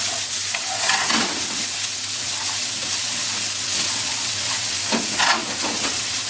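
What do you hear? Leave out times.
Bean sprouts, cabbage and carrot sizzling in hot oil in a frying pan as they are stir-fried and tossed, a steady frying hiss.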